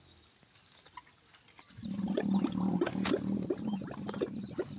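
A dromedary camel gives a low, pulsing growl, starting about two seconds in and lasting about three seconds.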